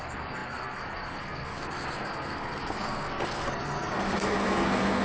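Road traffic noise, a steady rush that grows louder through the second half, with a steady low hum joining about three and a half seconds in.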